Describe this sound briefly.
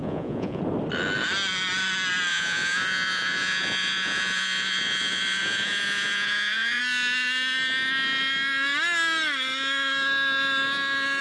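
Several model racing planes' small two-stroke glow engines are started one after another and run at high revs, a buzzing whine with many overtones.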